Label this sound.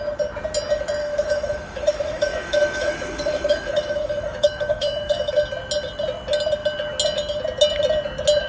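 cowbell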